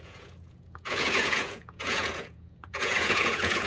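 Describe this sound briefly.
Remote-control amphibious truck's small electric drive motors whining while it drives through snow.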